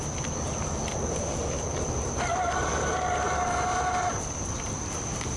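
A rooster crowing once, a single pitched call about two seconds long starting about two seconds in, over a steady low hum.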